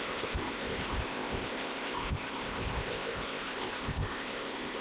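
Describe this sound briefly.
Small waterfall cascading down a rock face: a steady rush of splashing water.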